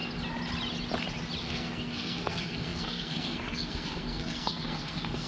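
Outdoor ambience of birds chirping over a steady low hum, with a few faint footsteps on asphalt.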